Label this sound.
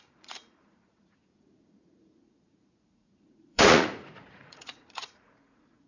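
rifle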